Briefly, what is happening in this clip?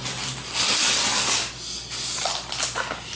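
Foil wrapper of a Pokémon trading card booster pack crinkling and tearing as it is opened by hand. Soft handling early on.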